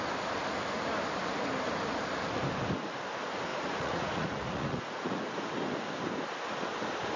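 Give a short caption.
River water rushing over a low concrete weir and churning into white water below it: a steady, even rushing noise.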